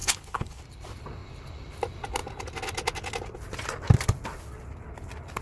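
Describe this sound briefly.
Handling noise on a desk: plastic bags crinkling and small parts, cables and cardboard being handled, in a run of scratches and clicks.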